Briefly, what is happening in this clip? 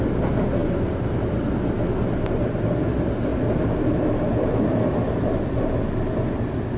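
Steady running noise inside the cabin of a Kintetsu Aoniyoshi limited express train moving slowly, a low even rumble.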